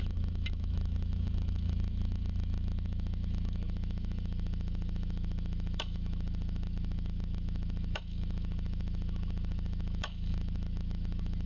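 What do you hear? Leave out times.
Vehicle engine running at low speed, heard from inside the cab as a steady low drone.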